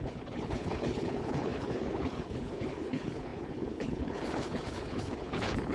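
Express train running at speed on the rails, heard from on board, its wheels clattering over the rail joints, with sharper clacks in the second half.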